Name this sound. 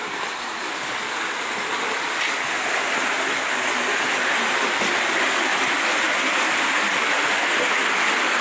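stream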